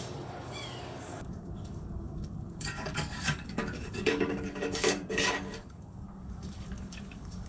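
Metal scraping and clinking as a wire hook lifts the round cooking-hole lid of a sheet-metal wood stove and drags it aside, with a brief metallic ring. Near the end, clinks as a metal coffee pot is set down over the opened hole.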